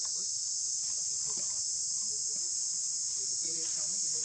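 Steady high-pitched insect chorus, an even unbroken drone of cicadas or crickets in forest. Faint, brief lower sounds come and go beneath it.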